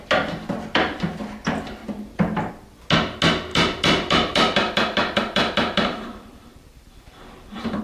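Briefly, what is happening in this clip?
Wooden stirring stick knocking and scraping inside a jar of liquid while being stirred, with scattered sharp knocks.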